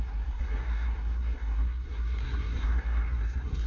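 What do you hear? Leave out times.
Toyota JZX100 drifting, heard from inside the cabin: the engine revs up and down under a constant heavy low rumble, and the tyres squeal in wavering, rising and falling tones as the car slides.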